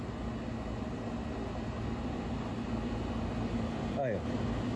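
Steady hum of running air-conditioning machinery, with a constant low tone.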